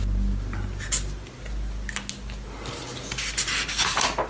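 Felt-tip marker writing on paper, with a sharp click about a second in. Near the end a sheet of paper rustles as it is flipped over.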